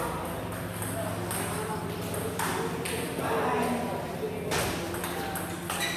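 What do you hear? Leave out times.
Table tennis ball being hit back and forth: sharp clicks of the ball off the paddles and bouncing on the table, in irregular runs of rallies.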